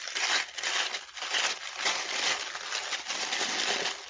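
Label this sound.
tissue paper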